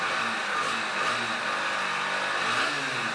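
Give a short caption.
Motorcycle engines running and revving up and down amid street traffic.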